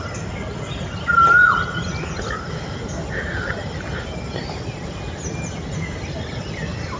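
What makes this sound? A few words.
bird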